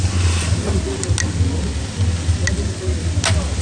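About five light, sharp clicks spaced irregularly over a low, steady rumble, heard inside a closed truck cab.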